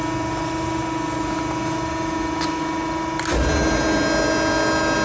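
Steady electrical mains hum from powered workshop machinery. A short knock comes about three and a half seconds in, and after it the hum carries on with a changed set of tones and a little more low rumble.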